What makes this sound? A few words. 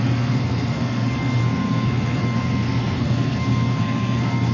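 rice mill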